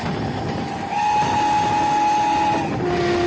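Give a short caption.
Electric MEMU train running at speed, heard from its open doorway: steady wheel-on-rail noise with a faint steady whine.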